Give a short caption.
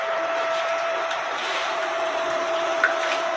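Reef aquarium equipment running: a steady hum with one constant tone, typical of the row of small cooling fans over the tank, under a hiss and trickle of water churning at the surface and pouring from an outlet pipe. A few faint clicks.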